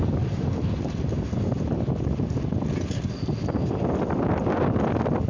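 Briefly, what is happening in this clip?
ER9M electric multiple unit pulling away along the platform with a steady low rumble, mixed with wind on the microphone.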